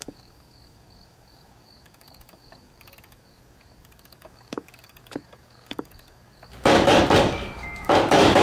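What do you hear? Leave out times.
Crickets chirping faintly with a few soft ticks.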